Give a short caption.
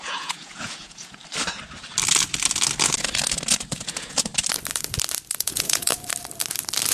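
Wood campfire crackling and popping.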